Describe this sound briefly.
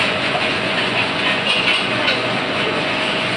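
Busy commercial kitchen ambience: a steady rush of extraction hood fans and gas burners, with a few clinks of steel pans and utensils.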